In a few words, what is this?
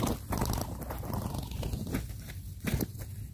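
leaves rustling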